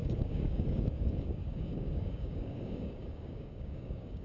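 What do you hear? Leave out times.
Airflow buffeting the microphone of a camera mounted on a paraglider pilot in flight: a loud, uneven low rumble of wind noise that swells and eases.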